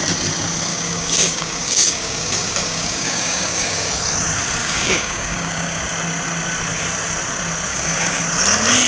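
A truck engine idling steadily, with a few short knocks and a brief rise and fall in its pitch near the end.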